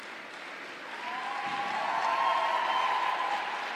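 Audience applauding in an ice rink, growing louder from about a second in and peaking around two to three seconds, with a held higher-pitched sound, likely cheering, over it.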